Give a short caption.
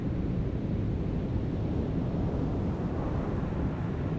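Ocean surf breaking and washing up a sandy beach.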